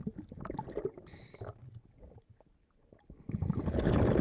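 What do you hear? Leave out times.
Scuba diver breathing through a regulator underwater.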